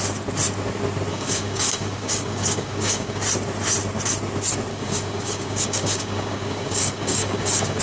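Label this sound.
paintbrush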